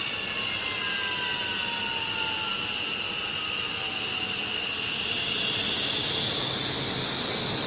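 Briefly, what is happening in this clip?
F-15C Eagle's twin Pratt & Whitney F100 turbofan engines spooling down at shutdown: a loud jet whine falling slowly in pitch.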